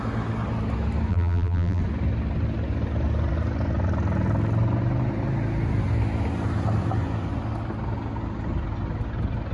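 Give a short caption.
Military helicopter hovering overhead.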